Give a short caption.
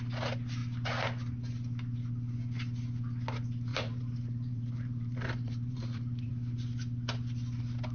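Galvanized sheet-metal vent pipe fittings being handled, with the swivel joints of an adjustable elbow turned to change its angle: light metallic scraping and clicking, with three sharper clacks. A steady low hum runs underneath.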